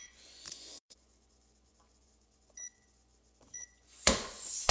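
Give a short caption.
Microwave oven keypad beeping a few times as its buttons are pressed.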